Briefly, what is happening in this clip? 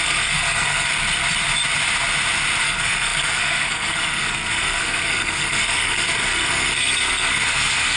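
Motorcycle engine running steadily at cruising speed, heard from on the bike, mixed with a constant rush of wind and road noise.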